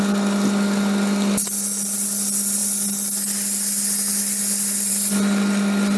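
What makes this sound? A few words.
belt sander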